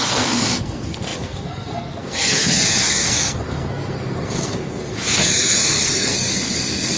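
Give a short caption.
Metal pipe being drawn along wet sand-and-cement render to form a moulding.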